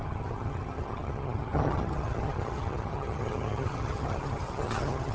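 Ride inside a King County Metro city bus: a steady low rumble of engine and road, with a single knock about one and a half seconds in and a sharper click about four and a half seconds in.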